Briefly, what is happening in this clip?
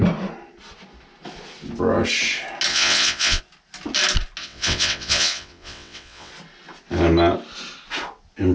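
Talking mixed with the rattle of shelled corn kernels being poured into the hopper of a grain moisture tester, and short clicks as the sample is handled.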